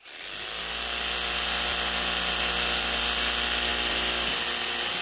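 Jigsaw cutting through 3/4-inch PVC pipe: the motor starts suddenly, comes up to speed over about a second, runs steadily through the cut and stops near the end.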